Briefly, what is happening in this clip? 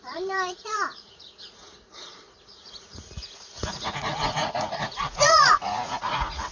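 Domestic geese honking.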